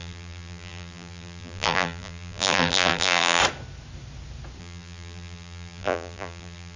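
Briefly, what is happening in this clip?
Milwaukee FUEL brushless cordless ratchet whirring in short bursts as it works fasteners on a car's front suspension.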